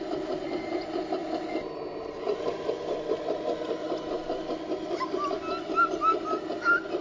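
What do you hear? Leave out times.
Diesel engine sound from an RC construction model's sound module, running steadily with a fast pulse.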